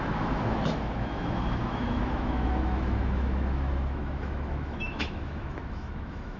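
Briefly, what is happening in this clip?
City street traffic noise.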